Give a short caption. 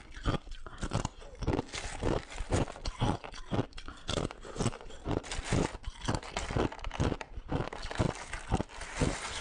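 Thin flakes of crushed ice crunching and crackling close to the microphone in rapid, dense clicks. The ice is bitten and chewed, and scraped and rattled as a hand rummages through the flakes in a plastic tub.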